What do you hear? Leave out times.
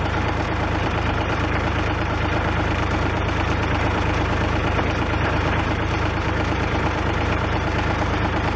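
A 1981 farm tractor's engine idling steadily.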